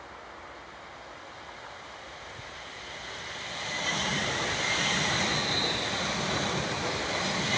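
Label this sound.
train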